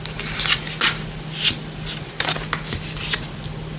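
Tarot cards being dealt face-up onto a wooden table, a string of short card slaps and slides, the sharpest about a second in.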